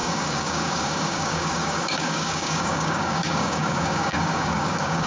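Shrimp sizzling in oil in a frying pan while a wooden spatula stirs them, knocking sharply against the pan a few times.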